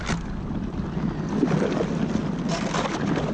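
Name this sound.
ice breaking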